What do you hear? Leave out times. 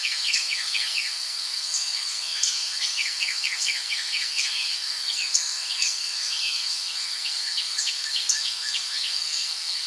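Outdoor nature ambience: a steady high-pitched insect drone, with runs of quick bird chirps and trills coming and going over it.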